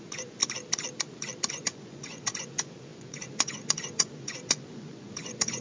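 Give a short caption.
Scissors snipping repeatedly: quick runs of sharp, crisp cuts with short pauses between them, over a faint steady background noise.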